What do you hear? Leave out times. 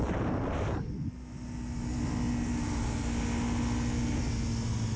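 Sport motorcycle engine pulling hard, its pitch rising and falling as the throttle opens and closes and the gears change through bends.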